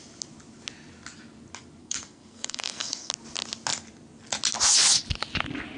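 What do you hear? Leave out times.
Handling noise as die-cast toy cars are picked up and moved on a hard shelf: scattered small clicks, knocks and scrapes.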